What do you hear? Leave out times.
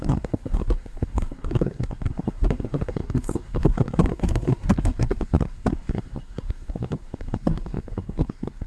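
Loud crackling and rubbing noise on a phone's microphone as the phone is handled and carried, dense with clicks and low rumble.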